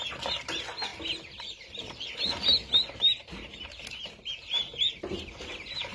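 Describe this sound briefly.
A brood of young chicks peeping without pause, many short high cheeps overlapping.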